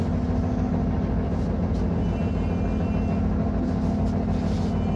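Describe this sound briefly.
Inside a YuMZ-T2 trolleybus under way: a steady electric hum over the rumble of rolling and the body rattling.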